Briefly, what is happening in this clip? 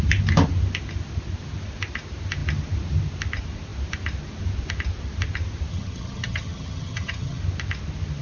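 Light, irregularly spaced clicks from navigating the Amazon Fire TV Stick's menus with its remote.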